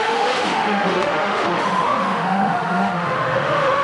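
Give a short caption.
Drift cars sliding sideways through a corner, their engines revving up and down over and over while the tyres squeal and skid.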